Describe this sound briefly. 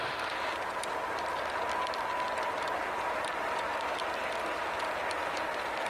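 Freight train rolling through a rail yard: steady running noise of the cars, with irregular sharp clicks of wheels over rail joints and a steady high whine.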